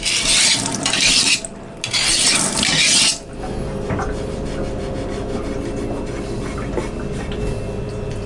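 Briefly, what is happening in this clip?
Kitchen knife drawn along a flat metal sharpener under a running tap.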